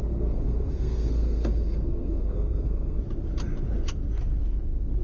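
Steady low rumble of a road vehicle driving, heard from on board. A few sharp clicks come through about a second in and twice more a little after three seconds in.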